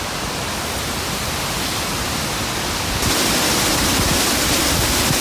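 Steady outdoor background hiss with no distinct source, which steps up abruptly and grows brighter about three seconds in, with a few faint low knocks after.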